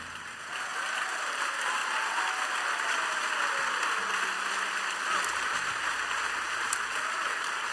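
Audience applauding: a steady, even clapping that builds up about half a second in, right after the band's final drum hit.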